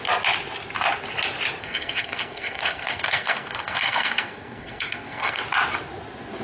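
Small screwdriver turning a Phillips-head screw in the back of a plastic drone transmitter: a run of light, irregular clicks and scrapes of metal on screw and plastic.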